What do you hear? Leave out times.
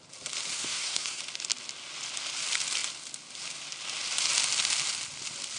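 Dry reed stems rustling and crackling as people push through a reed bed, brushing against bodies and the camera.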